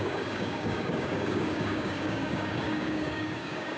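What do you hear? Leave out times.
Loaded CSX coal hopper cars rolling past at a grade crossing: a steady rumble of wheels on rail with clickety-clack over the rail joints and a thin ringing squeal above it.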